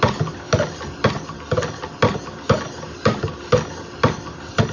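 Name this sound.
knife sharpener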